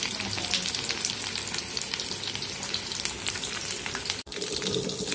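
Batter-coated chicken leg pieces deep-frying in oil in a steel kadai on a low flame: a steady sizzle full of fine crackling pops. The sound cuts out for an instant about four and a half seconds in.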